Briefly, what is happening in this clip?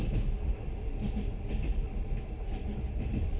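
Moving train heard from inside a carriage: a steady low rumble of wheels running on the rails.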